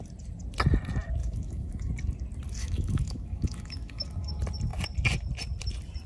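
Wet squelching and squishing of a hand kneading marinade into a scored whole fish, with short sticky clicks and drips of sauce. A steady low rumble runs underneath.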